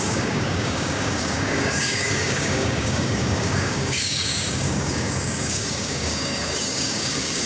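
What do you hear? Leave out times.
Double-stack intermodal freight train rolling past at close range: a steady rumble and clatter of wheels on rail, with high-pitched wheel squeal that comes and goes.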